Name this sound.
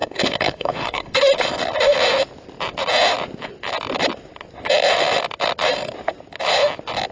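grass rustling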